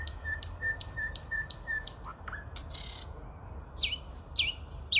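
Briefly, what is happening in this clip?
Thrush nightingale singing, phrase after phrase with short pauses between: runs of repeated whistled notes, bursts of rapid loud clicks, and short harsh rattles.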